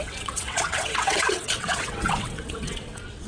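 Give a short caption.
Bathwater splashing and dribbling in uneven bursts as a hand scoops and pours water over a baby monkey standing in a shallow tub.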